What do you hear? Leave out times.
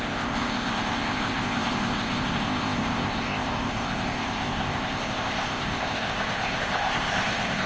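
Mack E7 12.0-litre inline-six turbo diesel of a semi truck idling steadily.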